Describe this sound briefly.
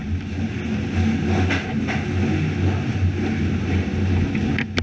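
Racing sidecar outfit's engine running loud at high revs, heard from a camera on the outfit's fairing.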